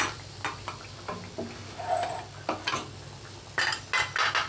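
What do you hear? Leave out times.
A metal utensil clinking and scraping against the kadai as a fried potato chop is lifted out of the oil: sharp, irregular clinks.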